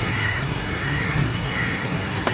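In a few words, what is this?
bird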